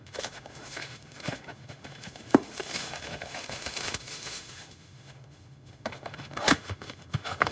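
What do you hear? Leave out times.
Plastic wrapping on a cardboard trading-card box crinkling and tearing as the box is unwrapped.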